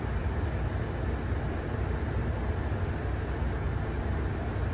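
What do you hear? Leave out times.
Inside a Mercedes-Benz O530 Citaro diesel single-deck bus standing at a junction, the engine idles with a steady low hum.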